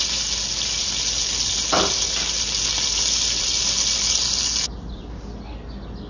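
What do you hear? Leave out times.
Hot oil sizzling steadily in an aluminium pot as whole pigeons fry, with a few light clicks of a metal spatula against the pot.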